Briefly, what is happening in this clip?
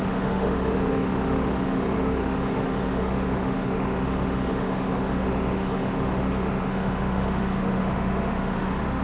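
Isuzu 4HE1-TC 4.8-litre four-cylinder turbo diesel of a GMC W5500 box truck idling steadily.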